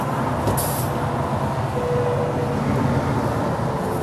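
Steady motorway traffic: cars and lorries passing at speed, with a low engine rumble underneath and a brief hiss about a second in.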